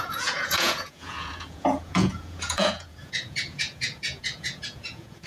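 Metal key clicking in the lock of a wooden wardrobe and the door knocking as it is opened, several sharp clicks and knocks. Near the middle comes a quick run of short high chirps, about five a second.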